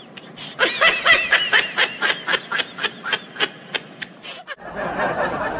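A man's hearty laughter: a rapid string of high-pitched laughs, about four a second, that thins out and stops about four seconds in.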